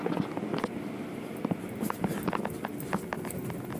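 Automated car wash running behind glass: a steady hiss of spraying water, with irregular sharp clicks and knocks scattered over it that stop near the end.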